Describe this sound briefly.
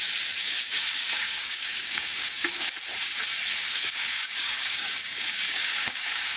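Slices of fatty pork sizzling steadily in a hot frying pan, with a plastic spatula now and then scraping the pan and turning the pieces.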